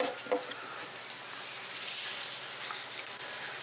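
Two light knocks as a small plastic ink bottle is set down on a tabletop, then a faint, soft patter of embossing enamel granules being poured over a chipboard piece.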